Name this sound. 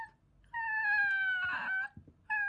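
dog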